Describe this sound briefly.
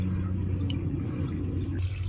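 A steady low hum that slowly fades.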